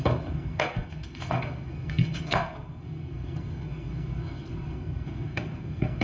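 Vitamix tamper thrust down into thick frozen-fruit smoothie in the plastic blender jar, knocking and thudding at irregular moments: several strokes in the first few seconds, a pause, then a few more near the end.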